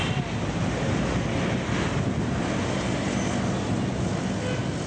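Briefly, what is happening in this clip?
Strong wind buffeting the microphone in a loud, steady rumble, with street traffic beneath it.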